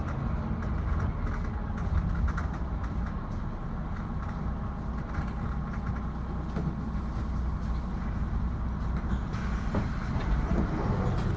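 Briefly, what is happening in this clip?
Mercedes-Benz Citaro II city bus heard from inside the cabin: a steady low engine rumble as the bus pulls into a stop and stands there running.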